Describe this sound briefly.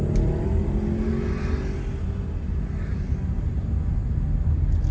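Steady low road rumble of a car on the move.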